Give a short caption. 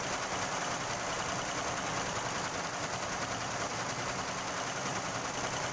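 Multi-head computerized embroidery machine stitching: a steady, continuous mechanical clatter of the needle heads at work.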